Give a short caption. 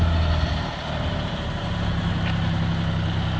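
John Deere utility tractor's diesel engine running at a steady, even speed as the tractor drives.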